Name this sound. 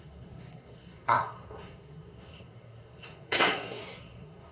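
kitchen utensils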